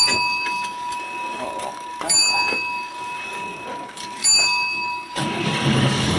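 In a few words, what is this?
car engine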